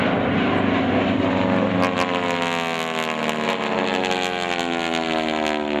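North American T-6 Texans' Pratt & Whitney R-1340 radial engines and propellers droning as the aircraft fly past overhead. The pitch falls steadily as they go by.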